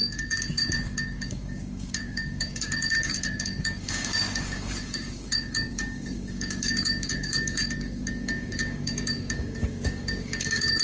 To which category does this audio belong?
Sound effects > Objects / House appliances